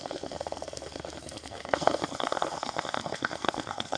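Water bubbling in a glass bong as smoke is drawn through it: a fast, steady gurgle.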